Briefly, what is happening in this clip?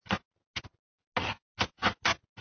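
Kitchen knife chopping raw green papaya into small cubes on a plastic cutting board.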